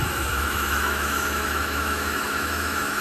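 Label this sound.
dog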